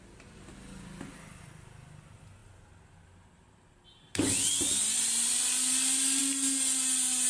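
IFB washing machine's brushed universal motor (carbon brushes on an armature), fed straight from the mains without its speed-control board, switched on about halfway through and spinning up with a rising whine that settles into a loud, steady run at full speed.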